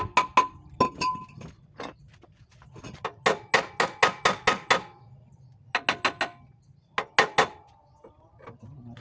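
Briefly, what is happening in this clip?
Metal tools and parts clinking against a motorcycle frame during hand work on it: several short runs of sharp metallic clicks with a slight ring.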